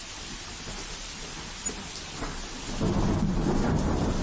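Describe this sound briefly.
Steady rain with thunder.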